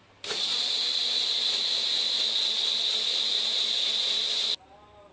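Small electric mixer grinder running steadily for about four seconds, a loud motor noise with a high whine, as it grinds boiled tomato-onion masala into a fine paste. It starts abruptly about half a second in and cuts off suddenly near the end.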